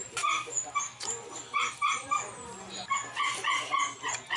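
A dog whimpering and yipping in short, high, repeated cries, several a second, with close chewing and lip-smacking clicks.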